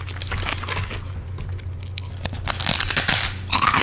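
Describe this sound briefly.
A knife cutting and cracking the crisp skin of a whole roast pork (chicharrón): a run of irregular crackling crunches.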